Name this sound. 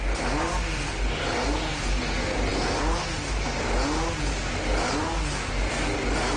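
truck engine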